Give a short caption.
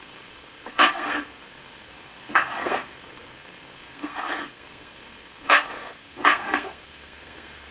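Chef's knife dicing a sausage on a plastic cutting board.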